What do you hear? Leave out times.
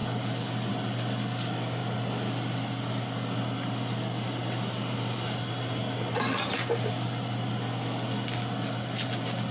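Steady low electrical hum.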